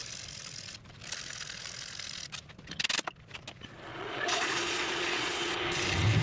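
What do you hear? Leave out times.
Wood lathe running with a steady hum.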